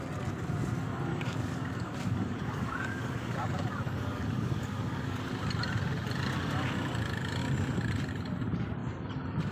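Indistinct chatter of a gathered crowd over steady outdoor background noise, with no single clear event.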